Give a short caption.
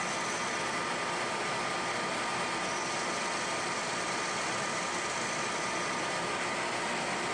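Shop vacuum running steadily as dust extraction beside a CNC-converted Central Machinery mini mill, whose spindle and end mill are cutting a pocket in a graphite mold block. The sound is a loud, even rush with faint steady whining tones over it.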